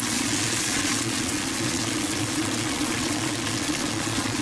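Electric coffee maker gurgling and hissing steadily as it heats water, over the simmer of a tomato and onion sauce in a pan.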